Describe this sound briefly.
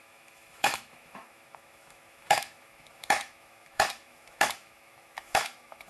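Manual T50 staple gun driving 3/8-inch staples through fabric into a plywood seat board.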